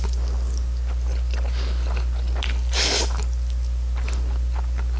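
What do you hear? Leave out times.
Close-miked eating of jjajangmyeon (black bean sauce noodles) with chopsticks.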